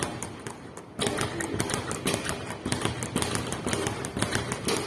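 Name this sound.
speed bag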